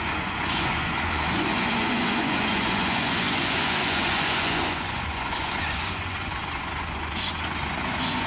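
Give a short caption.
Heavy diesel earthmoving machinery at work, bulldozer and dump truck engines running under load, the engine note rising and falling. Short sharp noises cut in now and then.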